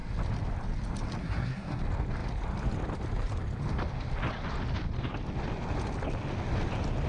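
Bicycle riding over a rough dirt and gravel track: tyres crunching and the bike rattling in many small clicks over a steady rumble of wind buffeting the microphone.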